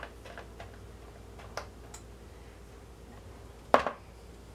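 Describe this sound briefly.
Light taps and scrapes of a kitchen utensil against a plastic mixing bowl as pudding filling is plopped in and smoothed over a layer of vanilla wafers.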